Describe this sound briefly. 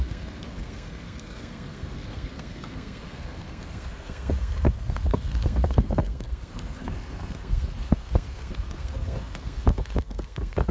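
Rain falling on a moving car on a wet road: a steady hiss over a low road rumble.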